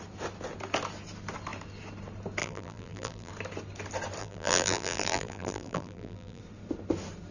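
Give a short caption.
Cardboard box and plastic packaging being opened and handled.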